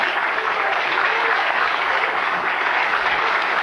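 Theatre audience applauding: a dense, steady patter of many hands clapping.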